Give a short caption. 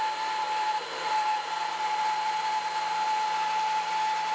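Ryobi benchtop table saw running with a steady whine while OSB boards are ripped into 9-inch-wide strips.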